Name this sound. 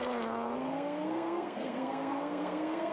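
race car engine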